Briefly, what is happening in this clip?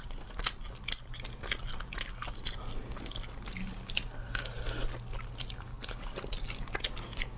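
Close-up crackling and crunching of crustacean shells being pulled apart by hand and bitten, with chewing in between.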